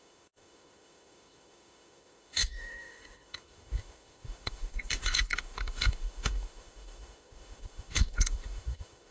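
Two sharp cracks from a .177 PCP air rifle firing, about two and a half seconds in and again near the end, with metallic clicks and knocks of the rifle being handled and cocked between them.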